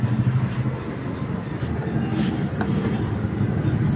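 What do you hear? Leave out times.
Steady low mechanical rumble, like an engine running nearby, with a few faint light clicks of hand tools on a car AC compressor's clutch plate and pulley.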